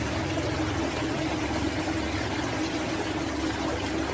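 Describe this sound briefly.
Steady rush of running water, with a low steady hum beneath it.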